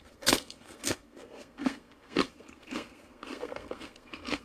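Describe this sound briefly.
Close-up crunching and chewing of crispy fried chicken skin: irregular sharp crunchy bites throughout.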